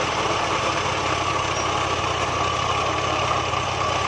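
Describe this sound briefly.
Shibaura SD2200 farm tractor's diesel engine running steadily as the tractor drives along on steel cage wheels.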